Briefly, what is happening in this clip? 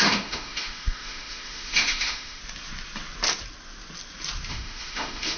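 Scattered light clinks and taps of a metal wire grill basket being handled and closed over food.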